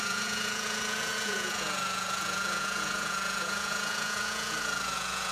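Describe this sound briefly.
Electric meat grinder running steadily as pork is pushed through it: a constant motor hum with a high whine over it.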